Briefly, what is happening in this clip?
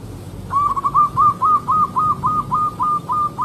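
Zebra dove (perkutut) cooing.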